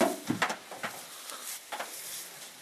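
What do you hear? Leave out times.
Bumps, knocks and rustling as a dead whitetail buck is hoisted and shoved into a pickup truck bed.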